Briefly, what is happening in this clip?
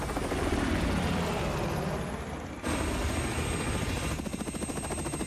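Helicopter rotor chopping steadily.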